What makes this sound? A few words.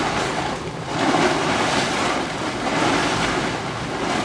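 tarpaulin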